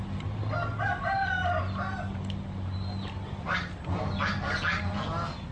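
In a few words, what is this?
rooster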